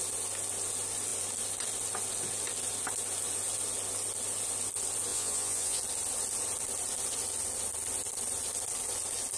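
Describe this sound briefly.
Chopped onions sizzling as they fry in hot oil in a frying pan.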